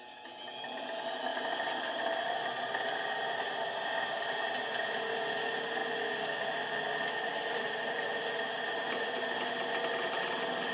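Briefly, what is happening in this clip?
A click.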